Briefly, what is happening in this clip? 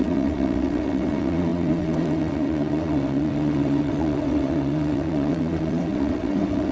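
Light hum of a home wind turbine's permanent-magnet alternator heard through the house wall, its pitch slowly rising and falling, over the steady hum of a cold-air-return booster fan.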